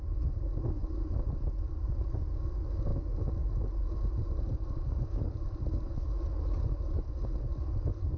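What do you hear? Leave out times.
Steady wind rush buffeting a bike-mounted action camera's microphone as a road bicycle rides at speed.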